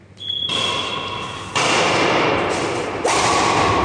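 Badminton racquets striking a shuttlecock in a rally: a serve, then two louder hits about a second and a half apart. Each hit is a sharp crack that rings on with a long echo in a large hall.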